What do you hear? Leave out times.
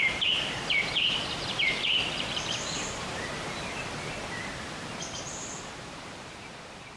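Forest ambience with a songbird singing.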